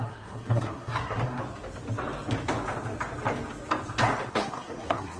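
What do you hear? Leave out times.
Foosball table in play: irregular sharp clacks of the ball striking the plastic players and table walls, with the rods knocking as they are slid and spun.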